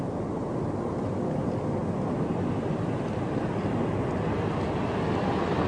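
A steady low rumbling noise that grows slightly louder and brighter near the end.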